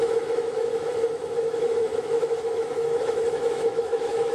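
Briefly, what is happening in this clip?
Homemade siphon-nozzle waste-oil spray burner firing on compressed air: a steady rush of flame and air with a strong humming tone. Its output is being varied on the air valve alone, with the fuel left untouched.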